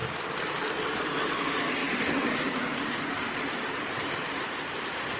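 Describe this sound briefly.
Lionel O gauge model trains running on parallel tracks, two steam locomotives pulling cars with a steady rumble and clicking of wheels over the rails.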